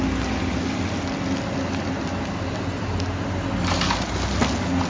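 Large Caterpillar hydraulic excavators with their diesel engines running steadily under load, with rock and soil crunching as the bucket digs and spills into a dump truck.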